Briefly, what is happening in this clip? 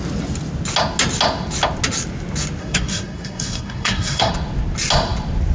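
Hand tools working on a metal fitting of a truck's fuel system: sharp metallic clicks and knocks.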